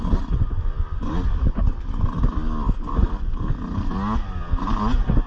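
Dirt bike engine revving up and down over and over as the throttle is worked through a tight, rough trail section, with a low rumble of wind and sharp knocks from the bike over the ground.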